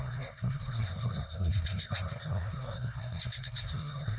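Steady, high-pitched drone of insects, with short bursts of chirping about two and three and a half seconds in, over a low rumble.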